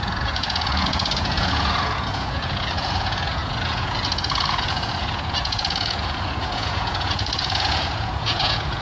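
A flock of sandhill cranes calling, many rattling calls overlapping and coming in waves every second or two.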